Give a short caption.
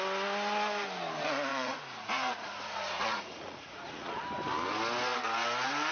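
Off-road race vehicle engine running hard at high revs as it passes.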